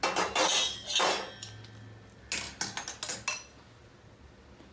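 Metal spoon scraping and clinking against a glass mixing bowl while stirring rice flour into a dough. A burst of scraping in the first second and a half, then a quick run of sharp clinks around the middle, and then it stops.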